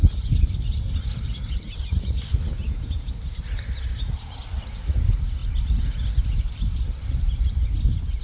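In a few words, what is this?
wind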